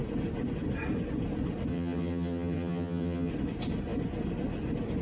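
Steady low mechanical rumbling hum, with a faint light tick about a second in and another near the end.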